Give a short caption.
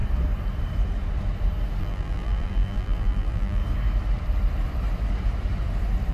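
Steady low engine rumble from boats on the harbour water, mixed with wind buffeting the microphone.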